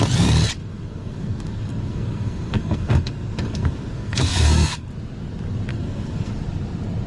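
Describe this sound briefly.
Air handler's indoor blower running with a steady low hum, over small clicks and handling noises, and four short whirring bursts from a small motor or tool spread through.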